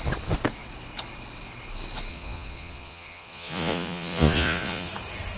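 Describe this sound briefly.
Crickets trilling steadily at a high pitch.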